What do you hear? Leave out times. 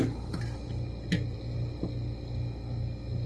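A handful of sharp taps or clicks over a faint steady low hum.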